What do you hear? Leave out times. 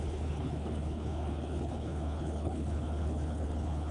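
Hitachi 210 excavator's diesel engine running steadily at a low idle.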